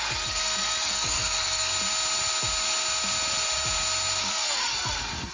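Milwaukee M18 cordless electric chainsaw running at full speed with no load: a steady high whine that starts just after the beginning. Near the end the trigger is released and the pitch falls as the motor and chain coast down over about a second rather than stopping instantly.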